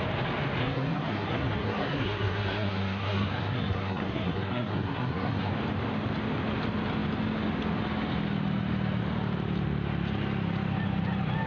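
Steady city road traffic: a constant roar of passing cars, with engine hum rising in pitch as another vehicle goes by in the last few seconds.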